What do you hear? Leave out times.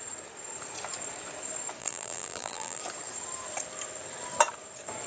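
A steady high-pitched insect trill runs under eating sounds.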